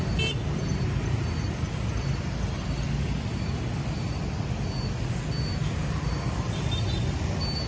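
Steady road-traffic noise from a stream of motor scooters passing close by, with a short horn toot about half a second in. A faint high beep repeats about twice a second underneath.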